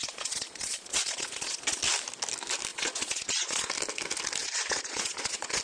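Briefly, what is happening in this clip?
A foil trading-card sachet is crinkled and torn open by hand, and the cards are slid out.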